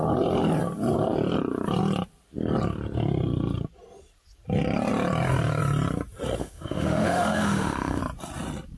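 Male lions roaring during a fight, in several loud, rough bouts with a short lull about three and a half seconds in, fading near the end.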